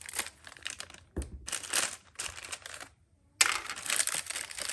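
Clear plastic bag of decorative fireplace crystals crinkling in the hands as it is cut open with scissors, with a low thump about one and a half seconds in. There is a brief pause, then a louder stretch of crinkling.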